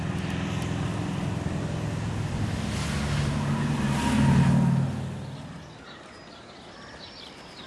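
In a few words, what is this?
engine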